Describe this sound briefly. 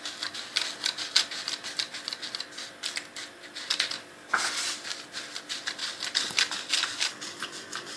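Fingers pressing buttered Oreo cookie crumbs into a foil-lined pan: a dense, uneven run of small crackles and rustles from the crumbs and foil.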